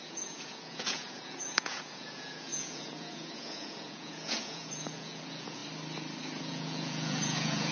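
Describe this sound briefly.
Outdoor ambience with a steady, high, thin insect trill.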